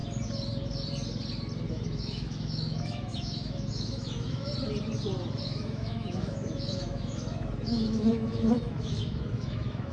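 Small birds chirping on and on in a rapid run of short, high chirps, over faint distant voices and a low steady hum. A person's voice is briefly louder about seven and a half seconds in.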